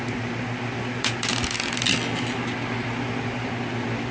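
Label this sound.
building blocks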